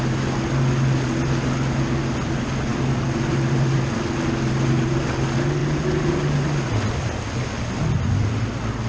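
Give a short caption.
Bass boat outboard motor running under way.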